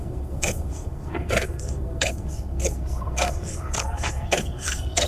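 Large tailor's scissors cutting through brown pattern paper: about ten crisp snips, coming faster after about three seconds.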